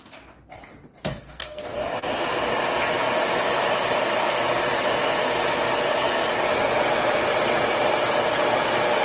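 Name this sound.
hair dryer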